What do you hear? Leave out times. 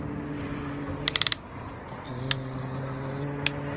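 Plastic toy excavator being handled: sharp clicks from its boom and bucket joints.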